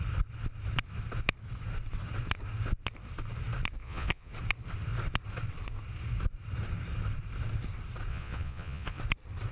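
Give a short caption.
Wind buffeting the microphone of a camera worn by a windsurfer planing at speed, with constant rumble and many sharp knocks and splashes as the board slaps over chop and spray hits the camera.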